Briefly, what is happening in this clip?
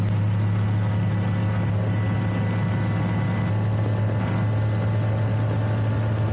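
Argon 915iS gyrocopter's turbocharged Rotax 915 iS engine and propeller, heard from inside the cockpit.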